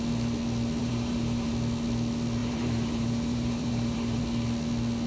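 Steady electrical hum, one fixed tone with a lower throb pulsing about twice a second.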